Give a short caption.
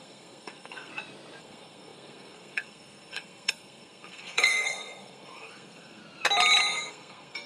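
Scattered metal-on-metal clanks and clinks, each ringing briefly.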